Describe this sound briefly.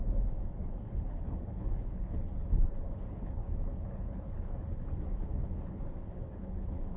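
Steady road noise inside a moving car's cabin: a low rumble of tyres and engine at highway speed, with a faint steady hum.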